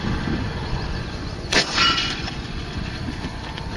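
A single shot from a magazine-fed shotgun, with a short ringing right after it. A smaller sharp click comes near the end.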